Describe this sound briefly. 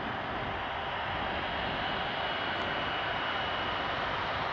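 Airbus A330-243's twin Rolls-Royce Trent 700 turbofans running at taxi thrust: a steady jet hiss with a high, even whine on top. The sound grows slightly louder as the airliner taxis closer.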